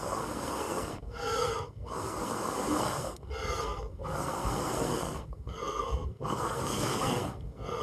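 A person blowing long, steady breaths into a smouldering bark tinder bundle to bring a hand-drill friction-fire coal to flame. There is about one blow every two seconds, with a quick breath in between, and the tinder is slightly damp.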